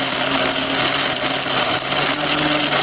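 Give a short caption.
Electric blender motor running with its small grinding jar, grinding a dry mix of dried shrimp, pork floss, chili and seasoning into crumbs.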